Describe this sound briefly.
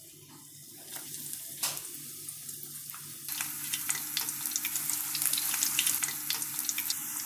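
Breaded chicken-and-potato balls deep-frying in a pan of hot oil: a steady sizzle with many sharp crackles and pops.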